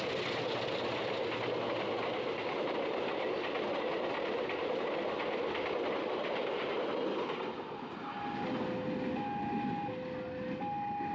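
Passenger train passing close by at speed, wheels clattering over the rail joints, until the last car goes by about seven seconds in. After that the level-crossing alarm is heard plainly, ringing a repeating high-low two-tone signal that warns the crossing is closed.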